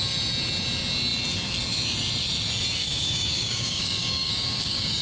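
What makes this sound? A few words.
robot arm motor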